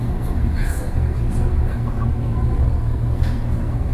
Yangmei - TRA
from Puxin Station to Yangmei Station, Sony PCM D50+ Soundman OKM II